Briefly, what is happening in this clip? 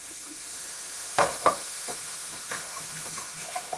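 Kitchen tap running into a stainless steel pot of diced carrots and celery, filling it with water.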